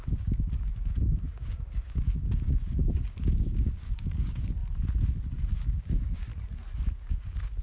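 Uneven, gusting wind rumble buffeting the microphone, with footsteps on dry, scrubby ground underneath.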